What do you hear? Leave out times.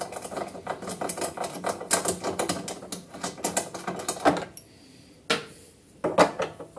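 Ratchet wrench clicking in quick runs as the 10 mm bolts holding the plastic recoil starter housing of a Kawasaki mower engine are undone, with bolts and housing clattering; a louder clatter comes late on as the housing is handled.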